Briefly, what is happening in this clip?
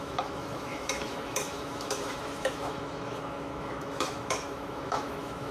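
Potatoes, carrots and meat frying in a non-stick pot with a steady sizzle.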